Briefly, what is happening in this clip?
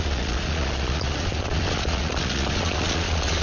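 Steady rain falling on water, pavement and leaves, with many individual drops ticking sharply close by.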